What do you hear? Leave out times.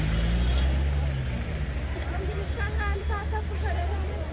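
City street traffic: a steady low rumble.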